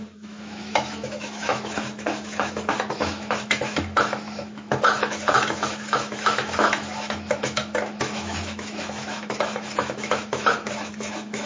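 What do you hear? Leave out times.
Metal spoon stirring semolina cake batter in a stainless steel bowl, clinking and scraping against the sides in quick, irregular taps, as vanilla essence is mixed in. A faint steady hum runs underneath.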